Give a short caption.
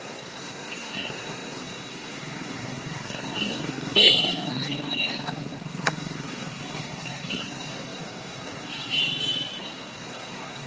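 Outdoor ambience.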